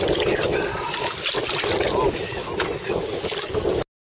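Wind buffeting the microphone over water lapping and splashing at the side of a small fishing boat as a released silver bass swims off.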